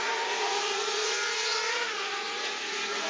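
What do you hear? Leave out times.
Several 600cc supersport race motorcycles running at high revs together. Their engine notes climb steadily.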